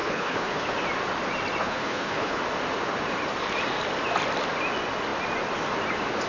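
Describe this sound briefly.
Steady rush of flowing river water, with a few faint high chirps.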